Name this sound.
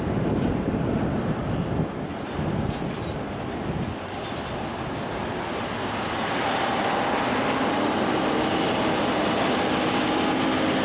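road traffic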